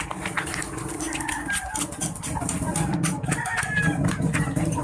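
Chickens clucking and calling, with scattered sharp clicks over a low steady background hum.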